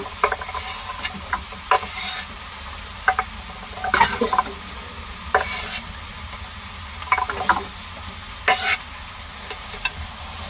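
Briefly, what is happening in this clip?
Chopped carrots being scraped off a wooden cutting board with a utensil and dropping into a pot: scattered knocks and scrapes.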